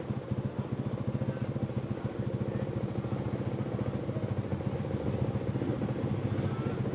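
A TM SMR 125 supermoto's single-cylinder 125cc two-stroke engine, fitted with an aftermarket HGS exhaust, idling steadily at an even, unchanging pitch.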